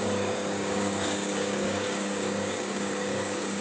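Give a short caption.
Spindle moulder on a GIBEN combination woodworking machine running steadily after start-up, its motor and spindle making a constant hum.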